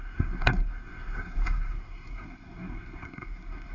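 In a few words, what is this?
dirt bike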